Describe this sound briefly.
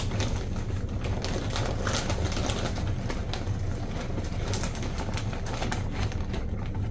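Plastic zip-top bag rustling as halved baby bok choy is taken out and dropped into a pot of broth.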